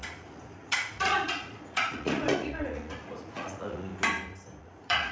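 Plates knocking and clattering against the table and each other as they are picked up and set down: a few sharp knocks spread over several seconds, with some voices between them.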